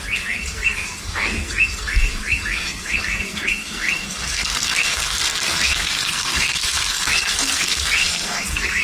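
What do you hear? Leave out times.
Floured bangamary fish going into hot oil.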